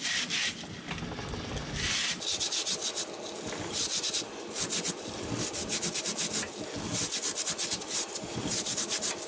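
Stiff bristles of a 360-degree chain brush scrubbing a motorcycle drive chain in short bursts of rapid back-and-forth strokes. The bristles are being forced in between the chain plates to scrub out gunk.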